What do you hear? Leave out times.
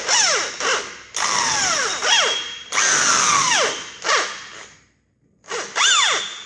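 Corded electric hand drill boring into a steel oil gallery plug in an air-cooled VW crankcase, to drill it out for removal. It runs in about eight short bursts, the trigger let off between them so the motor whine falls away each time before starting again.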